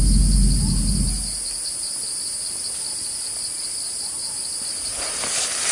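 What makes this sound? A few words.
rumble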